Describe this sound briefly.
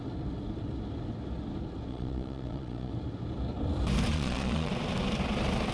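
Automatic car wash heard from inside the car: water spraying and drumming on the windscreen and bodywork, with the wash machinery running.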